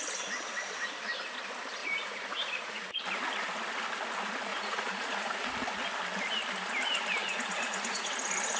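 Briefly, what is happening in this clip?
Birds chirping in short bursts over a quiet background.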